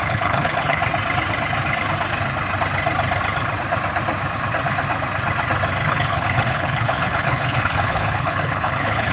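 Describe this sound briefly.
Swaraj farm tractors' diesel engines running steadily under load while working a tilled field.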